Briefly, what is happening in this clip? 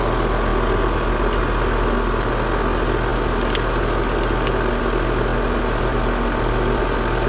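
Heat pump outdoor unit running in heat mode, compressor and condenser fan giving a steady hum with several steady tones.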